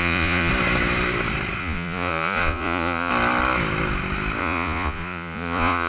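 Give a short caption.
Dirt bike engine being ridden hard, revving up and dropping back again and again as the rider works the throttle and gears, with wind rushing over the helmet-mounted camera.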